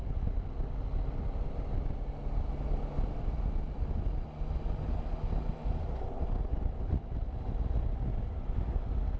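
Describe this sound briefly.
Yamaha Tracer 9 GT's 890 cc three-cylinder engine running as the motorcycle pulls away and rides along, its note shifting a few times. Low wind rumble on the helmet microphone runs under it.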